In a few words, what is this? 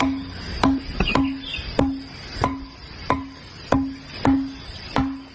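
bamboo stake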